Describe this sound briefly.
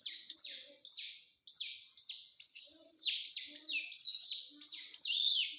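Baby otter crying.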